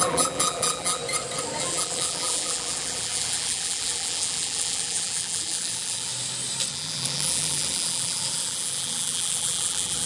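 Lathe cutting a steel truck axle hub, pulsing about four times a second with steady ringing tones. About one and a half seconds in this gives way to an angle grinder grinding a weld on the axle tube: a steady high hiss over the motor's low hum.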